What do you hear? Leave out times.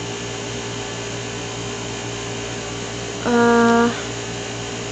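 Steady low electrical hum with faint hiss.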